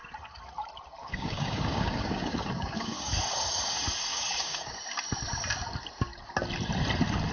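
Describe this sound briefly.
Scuba diver breathing through a regulator underwater.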